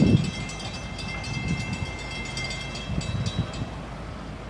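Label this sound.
train horn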